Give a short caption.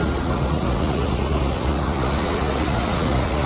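Fast-flowing mountain creek rushing over rocks: a steady, even wash of water noise.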